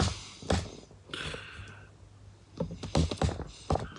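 Irregular sharp clicks and knocks close to the microphone, handling noise as the corn snake moves over her shoulders, with a short soft hiss about one and a half seconds in.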